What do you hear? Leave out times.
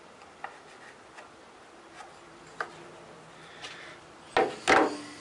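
Pencil scratching faintly along a rimu rifle-stock blank as the outline of an old stock is traced onto it.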